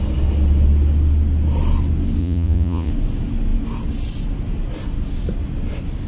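Graphite pencil scratching on paper in short, faint strokes, about one a second, as leaf veins are drawn. A low hum sits underneath and fades out midway.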